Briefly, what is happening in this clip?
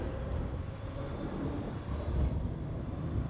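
City street traffic with articulated trams passing: a steady rumble of tram wheels on rails and road vehicles, with a faint whine now and then. The background changes abruptly a few times between separate takes.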